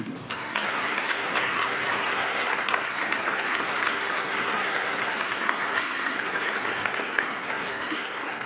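Audience applauding, starting about half a second in and fading out near the end.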